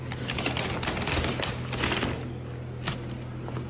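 Cardboard takeout burger boxes and a paper receipt being handled and shuffled: a quick run of crinkles, taps and rustles over the first two and a half seconds, then one more tap near the end.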